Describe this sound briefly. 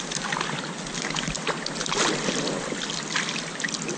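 Shallow river current running over a gravel and weed bed.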